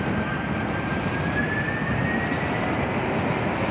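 Jet engines of a British Airways Airbus A380, Rolls-Royce Trent 900s, running on the ground: a steady low rumble, with a thin whine that climbs slowly in pitch until about three seconds in.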